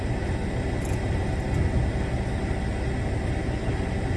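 Heavy diesel engine running steadily, a low rumble with a faint steady whine above it.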